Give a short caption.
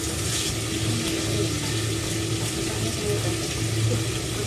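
Food sizzling in a wok as it is stir-fried, with a metal spatula scraping the pan a few times, over a steady low hum.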